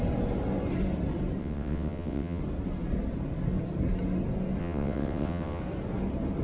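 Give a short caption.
Turbocharged five-cylinder engine of a Volvo C70 T5 running under load at steady speed, heard inside the cabin, over the hiss of tyres on a wet track.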